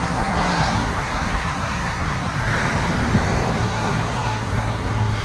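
Steady noise of vehicles passing on a busy highway, with a deeper engine hum coming in near the end.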